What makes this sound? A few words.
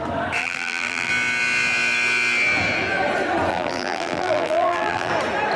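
buzzer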